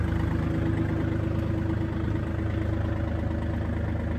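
Kubota L4018 tractor's diesel engine running steadily with the throttle raised a little.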